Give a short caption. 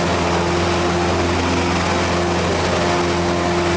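Cessna 172's piston engine and propeller running steadily at high power in the climb after takeoff, heard from inside the cockpit as a loud, even drone with several steady tones and no change in pitch.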